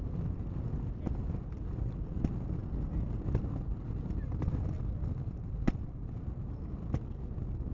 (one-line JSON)
{"title": "Red River St, Austin, TX, USA - USA Luggage Bag Drag #10 (Night)", "date": "2019-10-01 12:59:00", "description": "Recorded as part of the 'Put The Needle On The Record' project by Laurence Colbert in 2019.", "latitude": "30.27", "longitude": "-97.74", "altitude": "148", "timezone": "America/Chicago"}